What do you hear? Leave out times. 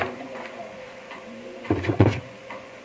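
Hand tools being set down and picked up on a workbench.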